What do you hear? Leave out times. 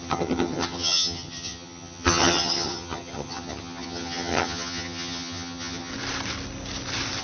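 Cardboard speaker boxes being opened and a speaker in a plastic bag handled: scattered knocks and scrapes.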